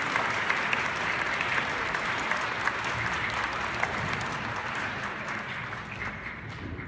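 Audience applauding, the clapping thinning and dying away over the last few seconds.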